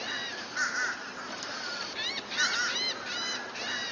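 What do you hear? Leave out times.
A flock of wading birds calling: many short, repeated calls from several birds overlapping over a light steady hiss.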